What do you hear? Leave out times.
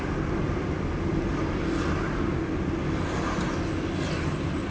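A car driving through city streets: a steady low rumble of engine and road noise, with a few faint brief sounds of traffic over it.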